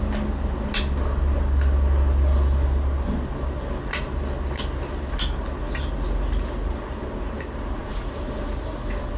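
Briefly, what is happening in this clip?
Close-up chewing and crunching of Khmer crispy cakes.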